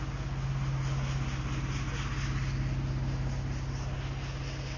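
A low, steady engine-like hum with a fine rapid pulse, swelling about a second in and easing off toward the end.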